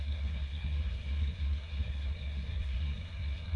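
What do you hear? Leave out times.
Airbus A320 cabin noise while taxiing, its jet engines at low thrust: a steady low rumble with a constant high whine.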